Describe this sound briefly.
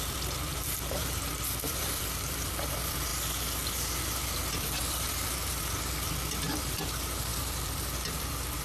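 Halved Cavendish bananas frying in cooking oil in a pan: a steady sizzle with occasional sharp clicks and pops.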